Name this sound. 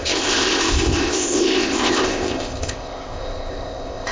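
aluminium foil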